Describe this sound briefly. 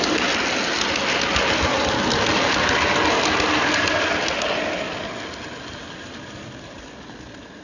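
A G-scale model train passing on the adjacent track: a steady rolling rumble with many rapid wheel clicks.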